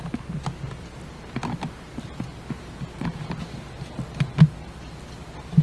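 Irregular soft knocks and clicks, a few louder thumps among them, about four and a half seconds in and again near the end, over a low steady hum.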